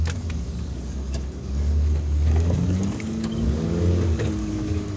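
Off-road 4x4 engine running with a deep, steady low rumble as it crawls a rough rocky track, with a few sharp knocks and clicks from the rough ground.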